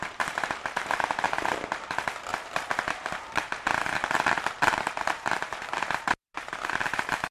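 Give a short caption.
Strings of firecrackers going off in a long, continuous crackle of rapid pops, the rattle set off at Chinese tomb-sweeping grave rites.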